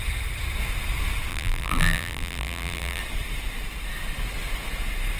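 Steady low rumble of wind on a head-mounted action camera's microphone, with the sea surging below the cliff. There is one short louder sound about one and a half seconds in.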